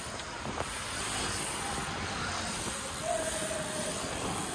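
Steady rush of wind over the microphone and tyre and road noise from a road bike riding at speed in a group.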